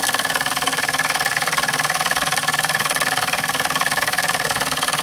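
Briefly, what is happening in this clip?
Wilesco D10 toy stationary steam engine running steadily at speed, a continuous fast mechanical clatter.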